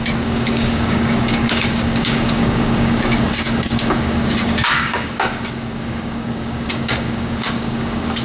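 Irregular metallic clicks and clinks of a torque wrench and socket working on the driveshaft coupler bolts of an inboard boat engine, as the bolts are checked to a torque of 25 to 30 foot-pounds. The clicks bunch together around the middle.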